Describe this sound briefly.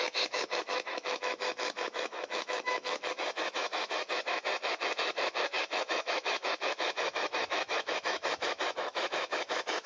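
Spirit box, a small handheld radio scanning rapidly through the frequencies.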